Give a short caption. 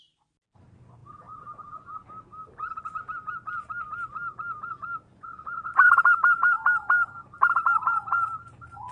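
Female zebra dove (perkutut) calling.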